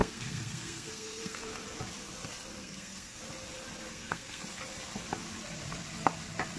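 Ground meat and chopped onion sizzling in a nonstick frying pan as they are stirred. The spoon clicks against the pan about six times, most sharply near the end.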